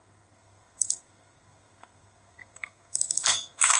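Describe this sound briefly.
Computer keyboard keys clicking in short bursts of typing and pasting, with gaps of silence between the bursts.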